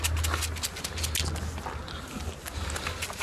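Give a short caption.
A deer fawn sucking milk from a feeding bottle's rubber teat: faint, irregular wet clicks and smacks.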